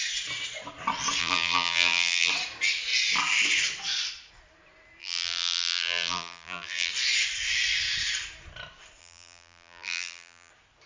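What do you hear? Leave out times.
Pig grunting in short, repeated grunts.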